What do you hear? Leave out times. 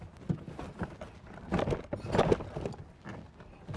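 Irregular thuds, knocks and clicks of a Ford pickup's plastic door trim panel being pried and pulled off by hand, its retaining clips popping loose.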